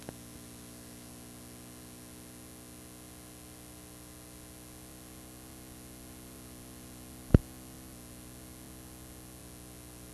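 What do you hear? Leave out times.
Steady electrical mains hum with a stack of overtones under static hiss.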